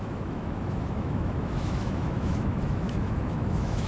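Wind buffeting the microphone in a steady low rumble, over the wash of ocean surf breaking on the beach.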